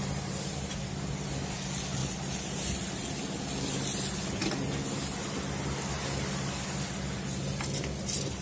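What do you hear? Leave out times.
Sailing yacht's inboard engine running at a steady low hum under motor, with water rushing along the hull.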